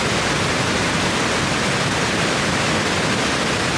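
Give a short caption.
Water rushing steadily over a low weir and down rocky rapids, a constant even rush with no changes.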